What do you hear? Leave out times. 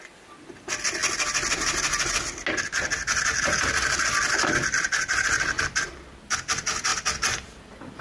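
Wire brush scrubbing back and forth over rusty metal at the front hub and brake caliper, in bouts of fast scratchy strokes with short pauses.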